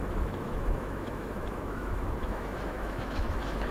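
Low, steady rumble of handling noise as the phone camera is moved about, with a few faint light ticks.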